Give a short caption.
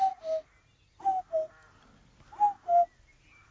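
A man imitating bird calls with his mouth: two short rising whistles.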